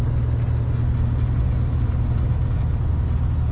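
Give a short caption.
Heavy truck's diesel engine running steadily at cruising speed, heard inside the cab as a constant low drone mixed with road noise.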